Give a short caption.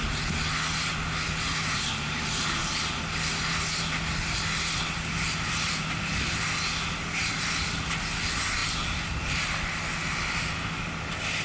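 Valtra tractor engine running steadily under load as it pulls baling and wrapping machinery through the field, with a regular, evenly spaced clatter from the machine's moving parts.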